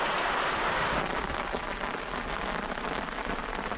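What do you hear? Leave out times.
Steady rain falling.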